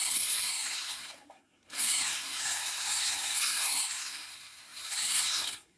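Corded electric drill spinning a steel wire inside a motorcycle exhaust header pipe to scour out carbon. Its whine rises and falls in pitch as the speed changes, and it runs in three spells, stopping briefly about a second in and again just before the end.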